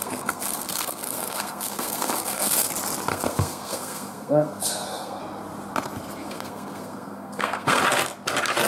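Handling of a shrink-wrapped cardboard trading-card box, with crinkles of the plastic wrap and sharp clicks and knocks as it is moved and set down on a table. Near the end a bunch of keys jangles, ready to cut the wrap.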